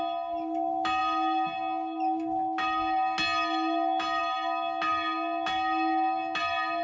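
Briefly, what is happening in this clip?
Hand-swung church bells ringing, with repeated clapper strikes and long ringing tones.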